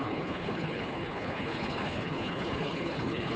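Jet engines of an Antonov An-72-family twin-turbofan transport coming in to land: a steady rushing noise with a faint high whine.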